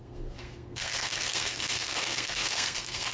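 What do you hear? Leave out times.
Small plastic bags of diamond-painting drills crinkling as they are handled and cut apart with scissors.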